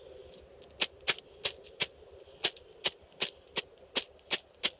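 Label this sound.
fire steel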